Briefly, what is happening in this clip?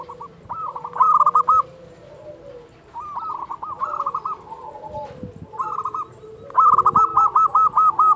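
Zebra dove cooing.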